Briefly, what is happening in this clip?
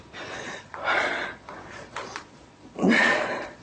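A woman breathing hard under exertion.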